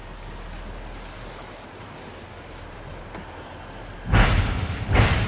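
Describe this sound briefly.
Steady wind rumble on the microphone.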